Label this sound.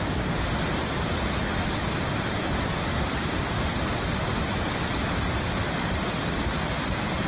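waterfall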